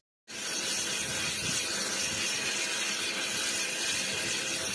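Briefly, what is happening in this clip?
Steam locomotive standing with steam hissing steadily, broken by three brief cuts.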